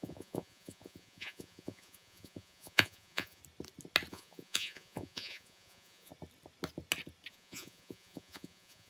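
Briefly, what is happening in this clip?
Metal spoon stirring mashed potatoes and milk in a stainless steel bowl: irregular clinks and scrapes of the spoon against the bowl, with soft sounds of the mash being worked between them.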